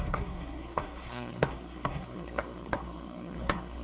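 Chalk writing on a blackboard: a run of sharp, irregularly spaced taps as the chalk strikes the slate, with a short scratch about a second in. A steady electrical hum sits underneath.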